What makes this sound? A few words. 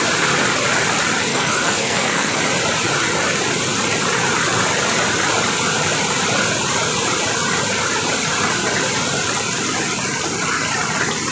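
floodwater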